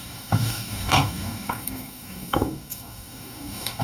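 Small lock-disassembly tools being set down on a felt-covered bench: a few light knocks and clicks, the sharpest about a second in.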